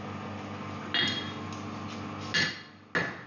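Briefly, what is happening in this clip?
Hand hammer forging a hot steel knife blank on an anvil.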